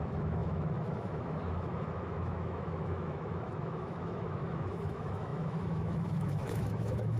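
Street traffic at a city intersection: a steady mix of car engine and road noise. A single sharp click comes about six seconds in.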